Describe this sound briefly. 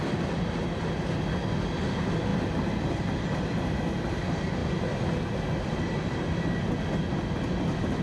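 Freight train of hopper cars rolling past, a steady rumble and clatter of wheels on rail throughout.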